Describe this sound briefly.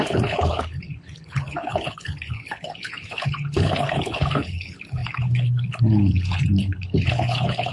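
Tap water running and splashing into a stainless steel sink basin of soapy water as baby bottles and silicone nipples are scrubbed and rinsed by hand, with irregular splashes and small knocks.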